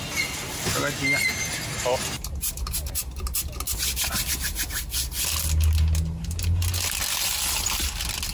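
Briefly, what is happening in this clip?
Close-up eating sounds: a plastic bag crinkling, bites and wet chewing of a soft bread sandwich stuffed with tofu skin, in irregular bursts over the low steady hum of a car cabin.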